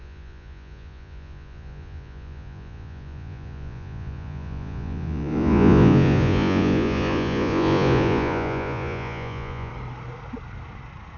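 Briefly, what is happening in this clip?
A yellow diesel track maintenance machine passing on the railway line.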